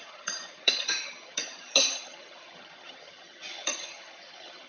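Metal fork and table knife clinking against an amber glass plate as food is cut and picked up: a quick run of sharp clinks in the first two seconds, then one more about four seconds in.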